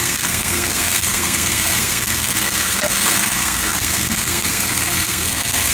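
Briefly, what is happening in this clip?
Broccoli frying in butter and oil in a frying pan: a steady sizzle.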